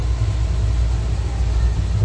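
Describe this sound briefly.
Steady low rumble of running machinery.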